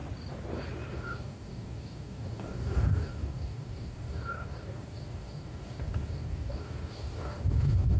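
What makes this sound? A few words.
cricket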